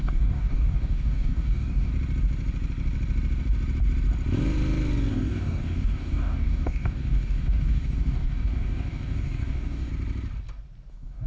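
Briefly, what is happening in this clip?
Adventure motorcycle engine running at low speed over dirt.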